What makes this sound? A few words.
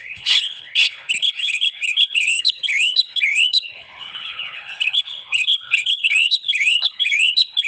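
magpie-robin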